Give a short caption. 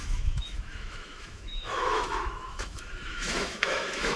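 Footsteps on gravel and dirt as a person walks away and comes back.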